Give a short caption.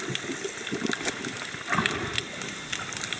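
Muffled underwater water noise picked up by a submerged camera: sloshing and bubbly gurgles with a scatter of faint clicks.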